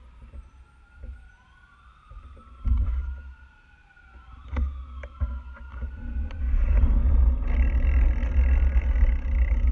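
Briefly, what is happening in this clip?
An emergency vehicle siren wailing.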